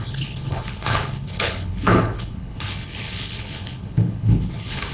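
Plastic cling film being pulled off its roll and handled, a series of faint crinkling rustles followed by a short, steadier hiss of film sliding.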